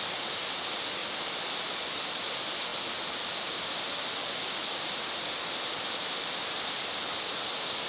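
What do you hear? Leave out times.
Large fountain running: water pouring in sheets over wide tiered basins and spraying from jets into the pool, a steady rushing of falling water.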